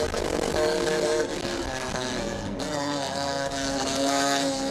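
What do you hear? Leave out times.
BMW M235iR race car's turbocharged straight-six heard from inside the cockpit under hard acceleration.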